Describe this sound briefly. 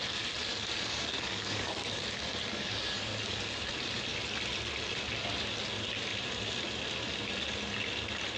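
Pre-boiled chicken pieces frying in hot oil in a kadhai: a steady sizzle.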